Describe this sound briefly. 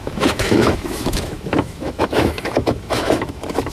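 Plastic trim tool prying at the bottom edge of a Jeep Grand Cherokee's door trim panel: irregular knocks, clicks and creaks from the panel and its tight plastic retaining clips as it is worked loose.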